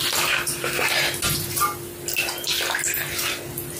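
Freshly washed, chopped spinach and spring onion being tipped into a steel pot and mixed by hand: a string of faint, short rustles.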